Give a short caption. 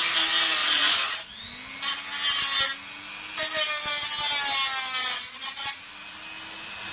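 Handheld rotary tool with a small grinding bit, grinding and smoothing the cut edge of a snorkel hole in a sheet-steel car fender. It cuts in and out in repeated gritty bursts over a high motor whine that rises and falls in pitch.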